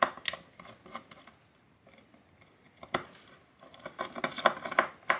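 Small screwdriver clicking and scraping in the metal screw terminals of a power supply's terminal blocks as they are loosened. A run of light clicks at the start, a single sharper click about three seconds in, and a quicker cluster of clicks near the end.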